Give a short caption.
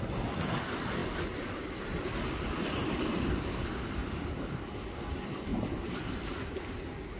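Wind buffeting the microphone over choppy sea water washing and splashing, in slow surges.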